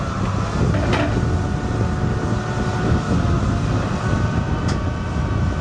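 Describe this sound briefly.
Six-cylinder diesel engine of a 1986 John Deere 790 excavator running steadily as the hydraulics work the boom and bucket.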